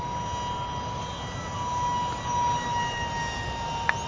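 Micro RC jet's 30 mm electric ducted fan whining overhead: a steady high tone that swells a little midway through, over wind rumble on the microphone.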